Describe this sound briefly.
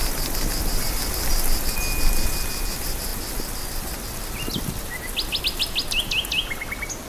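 Countryside ambience with birds.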